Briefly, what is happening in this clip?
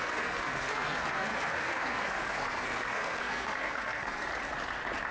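Audience applauding steadily.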